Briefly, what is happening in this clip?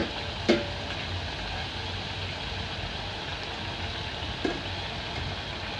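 Mandazi dough pieces deep-frying in hot oil, with a steady sizzle.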